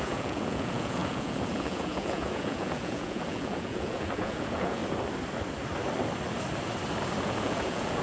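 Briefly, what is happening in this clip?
Rough sea surf breaking and washing over shore rocks in a continuous rush, with strong wind buffeting the microphone.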